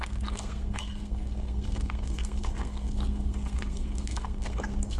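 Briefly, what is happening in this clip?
Two Siberian huskies eating raw ground chicken patty mix close to a microphone: many wet smacks, clicks and licks of chewing, over a steady low hum.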